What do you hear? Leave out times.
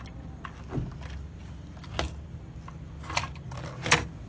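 Shrink-wrapped battery pack knocking and scraping against the scooter deck's battery compartment as it is pressed into place.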